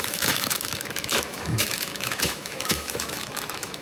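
Packaging being handled, crinkling and rustling, with many small clicks and snaps.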